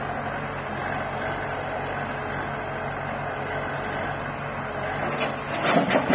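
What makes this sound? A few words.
tractor engine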